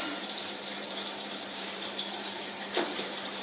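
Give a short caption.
Water running from a tap into a bathroom sink as a wet Yorkshire terrier puppy is washed in it, with a few brief knocks.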